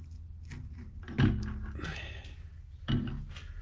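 Two heavy metal thunks, about a second and a half apart, as a lathe's fixed steady is worked loose and lifted off the lathe bed, each knock ringing briefly, over a low steady hum.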